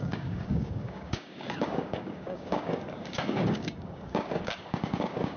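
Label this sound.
rifle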